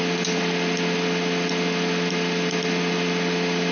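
Computer mouse clicking as on-screen sliders are adjusted: about seven sharp, unevenly spaced clicks, the loudest about half a second in, over a faint steady electrical hum.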